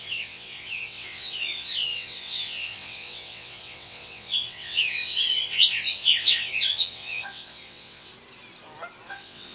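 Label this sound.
bird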